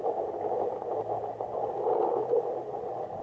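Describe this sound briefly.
Hobbywing Quicrun Fusion brushless motor and the RC rock crawler's gear drivetrain whirring faintly under load as the truck crawls slowly up rock.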